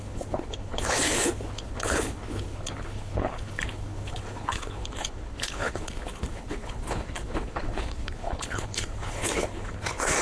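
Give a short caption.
Close-miked eating: biting into glazed roast meat on the bone, tearing it apart by hand and chewing.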